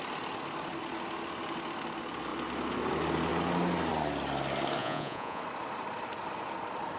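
Vehicle engines running steadily, one of them louder and nearer from about two and a half to four and a half seconds in, then dropping away.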